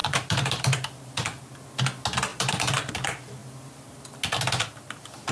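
Computer keyboard typing in quick runs of keystrokes, with a short pause a little after the middle.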